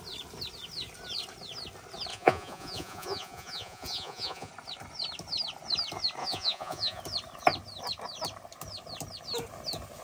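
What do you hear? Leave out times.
Chickens calling.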